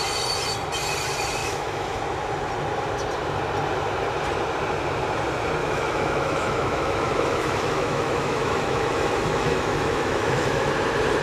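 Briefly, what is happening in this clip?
Freight train passing, an electric locomotive hauling tank wagons, with a steady rumble that swells as the train draws level.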